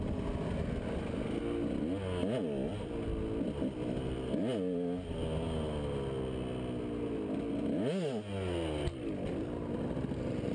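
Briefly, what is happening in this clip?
KTM 125 SX two-stroke single-cylinder dirt bike engine under way, revving up and down. Its pitch keeps rising and falling with the throttle.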